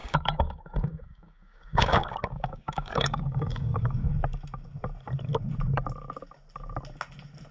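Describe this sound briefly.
Knocks and thumps on a fishing kayak's hull, with gurgling water.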